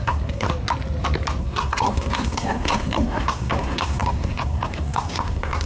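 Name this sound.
horse hooves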